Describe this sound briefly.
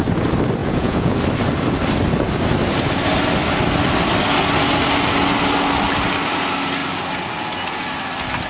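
John Deere 6630 tractor's diesel engine running steadily under load as it pulls a reversible plough, with wind buffeting the microphone.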